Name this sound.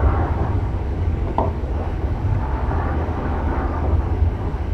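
handling noise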